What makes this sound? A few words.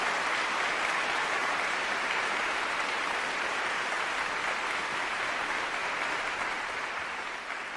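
audience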